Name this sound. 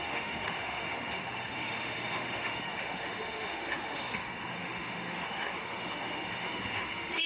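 vehicle horn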